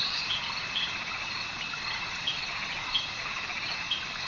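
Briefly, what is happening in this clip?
Crickets trilling steadily at two high pitches.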